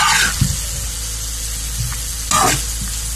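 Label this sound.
frying pan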